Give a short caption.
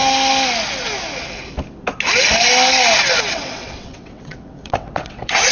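Cordless electric screwdriver backing out the bottom-panel screws of a laptop.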